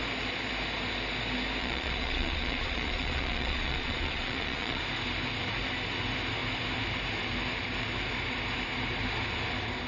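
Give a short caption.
Light single-engine propeller aircraft heard from an outside-mounted camera.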